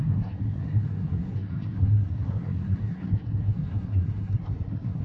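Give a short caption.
Steady low road rumble heard inside a car cabin at highway speed: tyre and engine noise.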